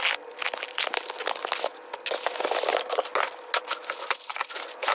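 A cardboard shipping box being unpacked by hand: packing tape ripping off and the box flaps pulled open, then a clear plastic bag crinkling as the item inside is unwrapped, in a run of irregular crackles and rustles.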